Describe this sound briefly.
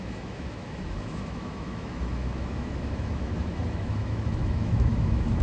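A car driving.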